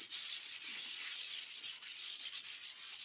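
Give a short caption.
80-grit sandpaper rubbed by hand over a painted wall in quick back-and-forth strokes, keying the old sheen-finish paint so the new coat will grip.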